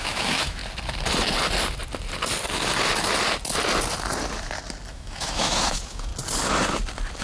Port Carlisle, Cumbria, UK - Island Walk
walking over shingle beach on the "island" - the old harbour wall of Port Carlisle.
Many seabirds in background. ST350 mic. Binaural decode.
England, United Kingdom, European Union, 24 April 2013